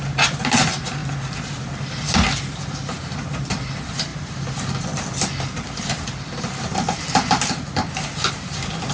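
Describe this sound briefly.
Hands working at the top of a large cardboard box to open it, making scattered faint scrapes and clicks of cardboard.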